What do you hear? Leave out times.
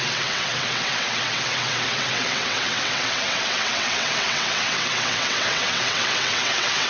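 HO-scale model trains running on the layout: a steady rushing hiss with a low hum that comes and goes.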